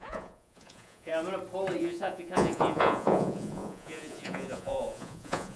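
Yellow non-metallic electrical cable being pulled through a drilled hole in a wooden wall plate, with a few sharp knocks and rubbing noises in the middle, the loudest about two and a half seconds in. An indistinct voice is heard faintly around them.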